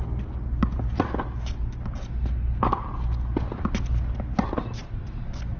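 Tennis rally on a hard court: a racket hits the ball with a sharp pop, answered by the ball bouncing and the far player's return. There are several hits and bounces, the loudest about every three seconds, with shoe scuffs between them.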